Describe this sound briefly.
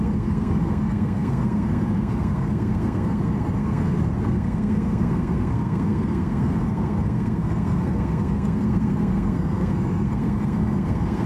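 Boeing 737-800 airliner cabin noise on final approach: a steady low rumble of the CFM56-7B engines and rushing air, with a faint high steady whine above it.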